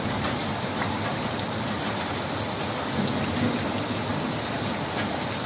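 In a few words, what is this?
thunderstorm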